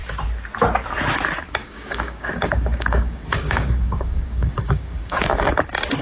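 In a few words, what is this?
handling noise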